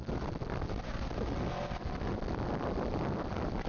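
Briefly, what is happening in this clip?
Wind buffeting the microphone: a loud, steady low rumble that covers everything else.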